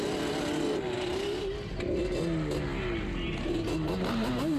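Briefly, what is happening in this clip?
Yamaha Banshee quad's two-stroke twin engine running under throttle, its pitch wavering as the throttle is worked.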